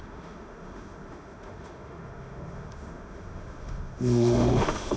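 Light wind and water around a moored canoe, then about four seconds in a short, loud, low grunt at a steady pitch, with a rustle.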